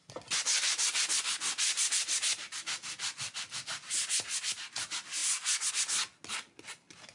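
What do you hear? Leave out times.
Hand sanding block with sandpaper rubbed quickly back and forth along a wooden guitar neck, sanding off dried clay-mud stain.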